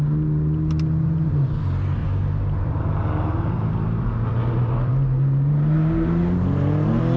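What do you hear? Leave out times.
Straight-piped BMW M4 F82's twin-turbo inline-six running through a non-resonated AWE Track exhaust under throttle.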